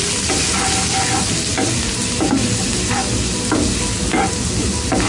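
Minced garlic sizzling in hot sunflower oil in a frying pan, with a spatula stirring and scraping against the pan about once a second.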